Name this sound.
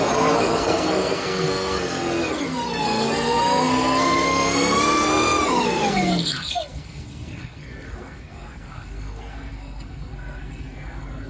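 race car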